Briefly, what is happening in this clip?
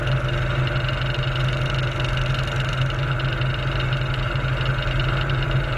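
Biplane's piston engine running steadily, heard loud and close from the wing, with a strong low hum.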